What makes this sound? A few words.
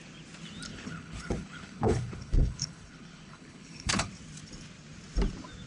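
trolling motor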